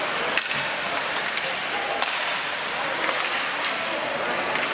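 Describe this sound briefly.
Youth ice hockey play: irregular sharp clacks of sticks striking the puck and ice, over a steady rink din with faint voices.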